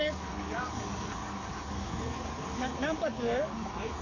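Steady background hubbub of a busy street market, with brief bursts of people's voices near the start and again about three seconds in.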